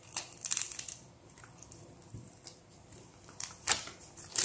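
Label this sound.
wrist strap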